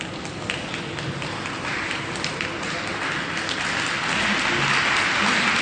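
Applause from a small audience: a few separate claps at first, thickening into steady clapping from about two seconds in.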